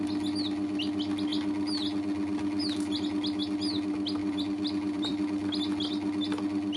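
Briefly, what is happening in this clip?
Young chicks peeping.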